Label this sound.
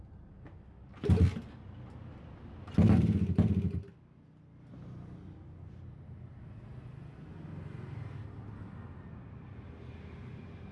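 motorcycle engine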